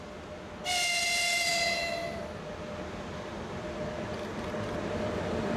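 A train horn sounds one blast about a second and a half long, over the steady rumble of a train on the rails that grows louder toward the end.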